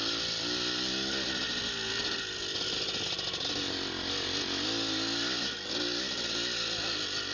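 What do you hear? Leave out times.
Classic twinshock motocross bike's engine heard from on board, revving up and dropping back again and again as the rider goes through corners and straights, over a steady rush of noise.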